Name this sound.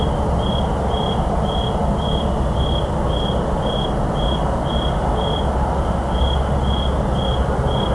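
cricket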